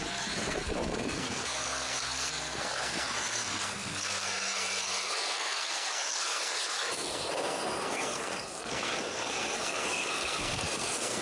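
Several vintage 2WD electric RC buggies with 540 brushed motors racing together: a shrill whine of motors and gears that rises and falls in loudness as the cars pass.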